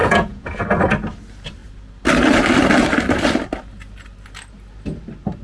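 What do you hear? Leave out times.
Pieces of lava rock clattering, knocking and scraping against each other and the cork bark as they are handled and wedged into a glass tank. The knocks and clicks come irregularly.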